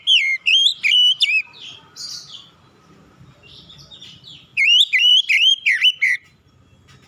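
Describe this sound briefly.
Oriental magpie-robin (kacer) singing.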